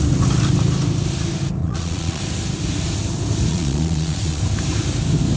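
Pesticide sprayer lance hissing steadily as it sprays liquid onto seedlings, over a steady low hum.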